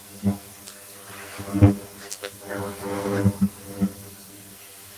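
Steady electrical buzzing hum, with a few brief clicks and thumps on top. The loudest comes about two seconds in.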